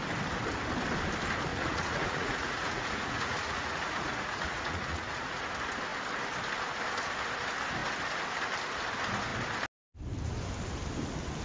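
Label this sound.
rain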